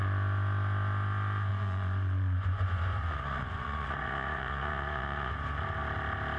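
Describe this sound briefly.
Onboard sound of a Formula Vee's air-cooled Volkswagen flat-four engine running hard at racing speed.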